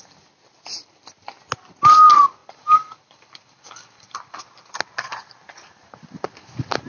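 A short, clear whistle held for about half a second and dipping at the end, then a briefer second whistle a moment later, among faint scattered clicks. A louder burst of low, rough sound comes near the end.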